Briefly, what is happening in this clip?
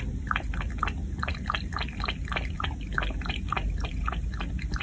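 A cat lapping water from a glass water bowl.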